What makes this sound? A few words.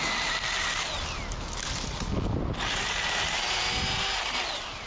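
power saw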